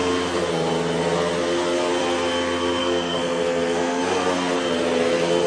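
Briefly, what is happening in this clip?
Hoover WindTunnel upright vacuum cleaner running on carpet: a loud, steady motor whine over rushing air, its pitch shifting slightly now and then.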